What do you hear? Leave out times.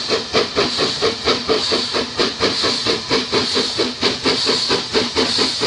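BR Standard Class 4MT 4-6-0 steam locomotive, a two-cylinder engine, working a train under steam: a rapid, even chuffing from its exhaust that grows steadily louder as it approaches.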